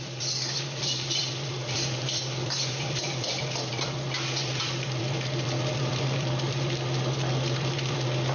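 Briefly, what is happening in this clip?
Fried rice sizzling in a carbon-steel wok while a metal spatula stirs and tosses it, scraping and clinking against the wok.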